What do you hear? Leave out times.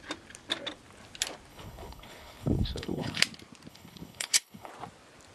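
Metallic clicks and clacks of a 9 mm pistol being loaded and readied by hand.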